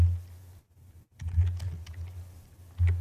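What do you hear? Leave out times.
Typing on a computer keyboard: irregular key clicks, with a low hum underneath that comes and goes.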